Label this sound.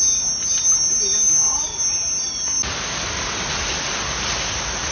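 insects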